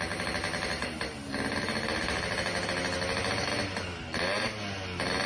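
Yamaha RX King's single-cylinder two-stroke engine running with a rapid, even popping beat, revved briefly about four seconds in.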